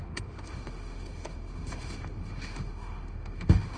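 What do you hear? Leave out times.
Car engine idling, heard from inside the cabin as a steady low hum.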